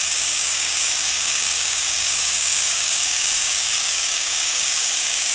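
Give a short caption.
A powered abrasive tool working the steel blade of a pair of Heinisch #12 tailor's shears, resurfacing it to take out pits and discoloration. It starts a moment in with a steady hiss over a faint low hum.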